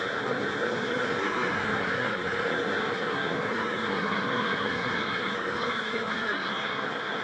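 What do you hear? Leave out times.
Rotax 582 two-stroke twin engine of a powered parachute running steadily at a constant speed.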